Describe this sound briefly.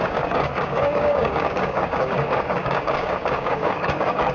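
Motorised LEGO train running, heard from inside the carriage: a steady motor hum under rapid clicking and rattling of the wheels on plastic track.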